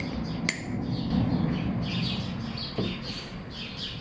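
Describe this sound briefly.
Small birds chirping and twittering continuously.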